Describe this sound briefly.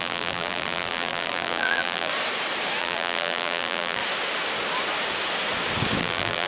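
Steady rushing of wind on an open chairlift ride, with a few brief low gusts buffeting the microphone.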